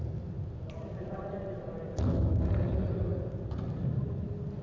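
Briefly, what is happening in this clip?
A football being kicked and rebounding off the pitch's side boards: repeated sharp thuds at irregular intervals, each ringing on in a long echo through a large indoor hall.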